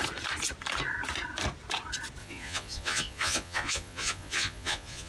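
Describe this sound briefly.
A Gilded Tarot deck being shuffled by hand.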